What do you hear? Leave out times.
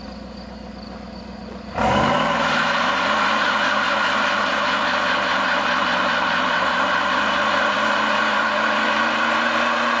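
Old Dodge pickup's engine held at high revs in a burnout, the rear tyres spinning on asphalt.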